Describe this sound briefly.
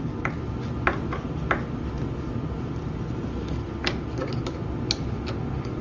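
Irregular light metallic clicks as a screwdriver works the two screws holding the knife carrier on a Linotype knife block, tightening them down, over a low steady hum.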